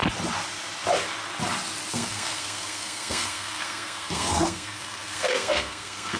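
Slotted spatula stirring and scraping through elbow macaroni and chicken in a steel frying pan, with a sharp knock against the pan just after the start and several more scrapes and taps, over a steady sizzle of frying.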